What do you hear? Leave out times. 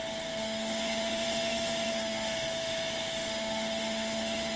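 Steady hum and airy hiss of a hot-air rework gun and BGA heating station running.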